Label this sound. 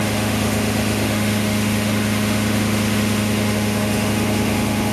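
pump engine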